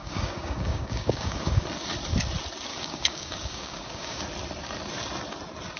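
Wind buffeting the microphone over the faint sizzle of pork grilling on a wire grate above charcoal, with a few sharp clicks of metal tongs against the grate.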